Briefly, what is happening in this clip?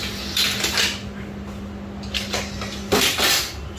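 Aluminium frame bars of a folding projector screen clacking and knocking as the frame is opened out on a tile floor, in irregular sharp clatters.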